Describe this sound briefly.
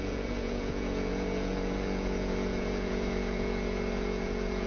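Motorcycle engine running under way, its pitch slowly falling and rising as the road speed changes, with steady wind rush on the helmet microphone.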